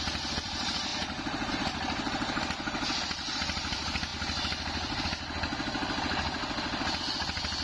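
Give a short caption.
Stationary single-cylinder diesel engine running steadily, belt-driving a homemade circular-saw bench whose large blade rips through waru wood planks. A higher cutting sound swells in stretches as planks are fed through the blade.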